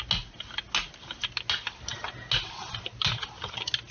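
Hand brayer rolled back and forth over a card coated in wet paint, giving a string of sharp clicks, a little under one a second, over a faint tacky crackle.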